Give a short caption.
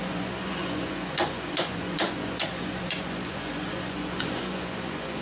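Sharp metallic clicks and taps as a stubby hex key is fitted to and worked on the socket-head bolts of a steel lathe chuck while the chuck is turned by hand.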